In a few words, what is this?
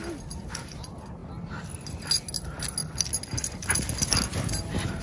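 dog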